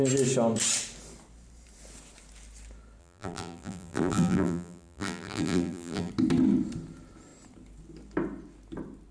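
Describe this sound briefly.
Cordless 18 V impact tools, a Makita DTD172 impact driver and a Milwaukee M18 FIW2F12 impact wrench, hammering 4x90 mm wood screws into a timber beam.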